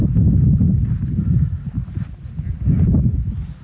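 Wind buffeting the camera microphone: a loud, uneven low rumble that rises and falls.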